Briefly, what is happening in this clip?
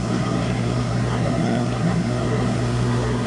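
Steady low electric hum of an industrial sewing machine's motor running idle, the needle not stitching.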